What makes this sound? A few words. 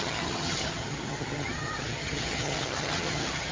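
waves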